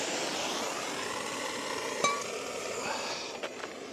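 Propane torch flame hissing steadily while heating a small air-cooled diesel engine, with one sharp metallic clink about two seconds in. The hiss fades out after about three seconds and a few light clicks follow as a hand handles the engine.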